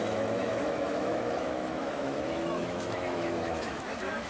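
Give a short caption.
Several Renault Clio rallycross race cars racing in a pack, their engines at high revs with overlapping engine notes rising and falling as they accelerate and lift.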